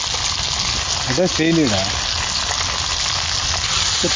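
Masala-coated fish frying in hot oil: a steady sizzle.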